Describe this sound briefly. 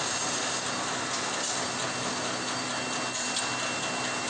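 5-ply automatic pasting machine for corrugated board running steadily.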